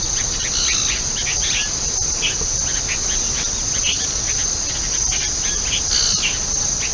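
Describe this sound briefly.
Steady high-pitched drone of an insect chorus.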